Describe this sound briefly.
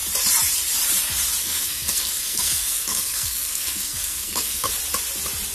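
Chopped bottle gourd sizzling in hot oil in a karai while a spatula stirs it, scraping and clicking against the pan.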